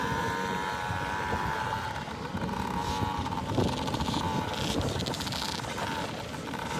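Several 65cc two-stroke motocross bike engines running hard as they race around the dirt track, a high-pitched engine note that dips slightly about one and a half seconds in.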